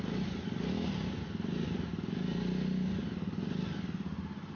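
Jawa 42 Bobber's 334cc liquid-cooled single-cylinder engine running and being revved through its dual-tip exhaust. The exhaust note swells loudly a few times and eases off near the end.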